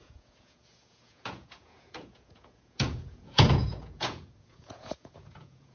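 Interior door with a round metal knob being worked: a few light clicks, then a cluster of sharp knocks and thuds from the knob, latch and door, the loudest about three seconds in.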